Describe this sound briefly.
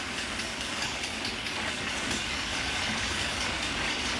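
Diesel locomotive hauling a freight train past at close range.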